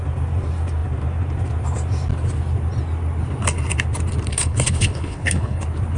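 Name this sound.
handling clicks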